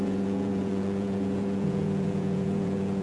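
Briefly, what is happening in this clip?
Boat motor running steadily as the boat moves along on calm water, its pitch shifting slightly a few times, over a steady rushing hiss.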